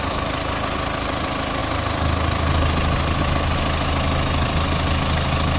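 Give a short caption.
Kia Sorento's CRDi common-rail diesel engine idling steadily with the hood open.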